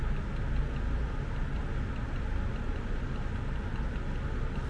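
Steady low background rumble of room noise, with no distinct events.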